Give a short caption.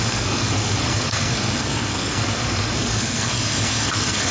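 Butter, chopped garlic and eggs sizzling on a flat steel teppanyaki griddle, with two metal spatulas repeatedly scraping and clacking against the plate as the cook chops and turns the food. A steady low hum runs underneath.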